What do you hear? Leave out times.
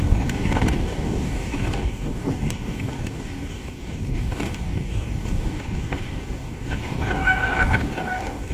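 Mountain bike descending a rocky dirt trail: steady rumble and rattle of the tyres over dirt and rock.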